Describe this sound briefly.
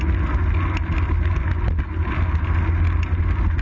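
Steady wind buffeting and tyre-on-asphalt road noise from a moving bicycle, a heavy low rumble on a seat-post-mounted GoPro Hero 2's microphone.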